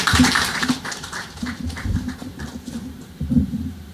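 Irregular light taps and knocks that thin out after about a second and a half, over a faint steady low hum.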